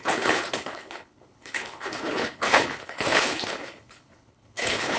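Plastic snack packet crinkling as it is handled, in several irregular rustling bursts.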